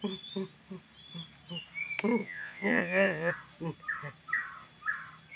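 A woman's wordless, frightened cries with a trembling, wavering pitch, a few short cries in a row, as she recoils from a caterpillar on a plant.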